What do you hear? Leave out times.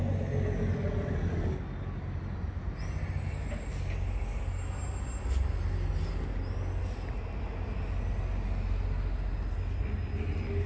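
Diesel engine of a Sany SY225C LC crawler excavator running steadily, a constant low hum.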